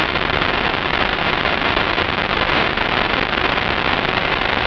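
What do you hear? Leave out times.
Steady, even hiss of static with no motor or propeller tone in it, typical of the empty audio channel of an analog FPV video link.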